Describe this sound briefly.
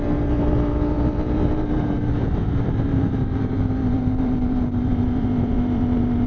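Ducati Streetfighter V4 motorcycle engine running at cruising speed under a steady rush of wind.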